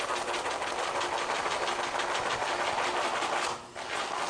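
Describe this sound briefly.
Shaving brush whipping tallow shaving soap into lather in a small bowl: a rapid, even swishing of wet bristles against the bowl.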